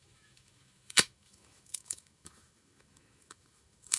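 Fingers handling stickers on a paper planner page: a few short, sharp clicks and taps, the loudest about a second in and a quick pair near the end.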